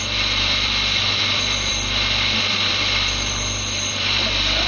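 Electric motor of a stone-cutter's grinding wheel running steadily, a constant low hum with a whir from the spinning disc.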